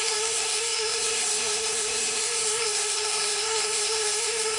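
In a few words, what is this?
drill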